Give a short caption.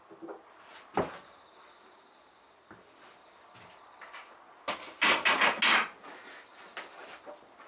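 Hammer blows on wood.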